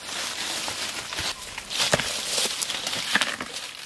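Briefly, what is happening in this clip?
A blade chopping into woody forest stems.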